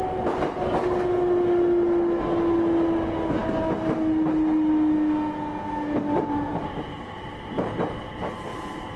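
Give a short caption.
JR East E721-series electric train heard from inside the car, running with wheel and rail clatter while its VVVF inverter motor whine slides down in pitch as it brakes, slowing for a station.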